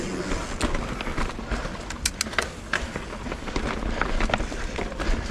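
Mountain bike rolling over a dirt trail strewn with dry leaves and twigs. The tyres make a steady crackling rush, broken by frequent sharp clicks and rattles from the bike.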